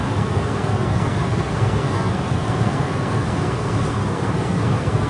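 Glassblowing furnace and its burner blowers running with a steady, deep rushing noise.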